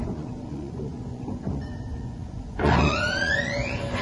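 Powered soft top of a VW Beetle convertible finishing its closing cycle: a knock as the roof settles, then about three seconds in a louder whirring whine that rises in pitch for about a second as the mechanism runs.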